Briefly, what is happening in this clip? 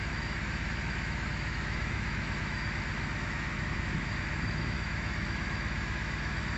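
Machinery at a gold leaching plant running steadily.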